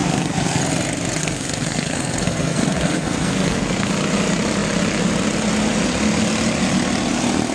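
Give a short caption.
Several quarter midget race cars' small engines buzzing together as the pack laps a small oval, the level swelling and dipping slightly as the cars come around.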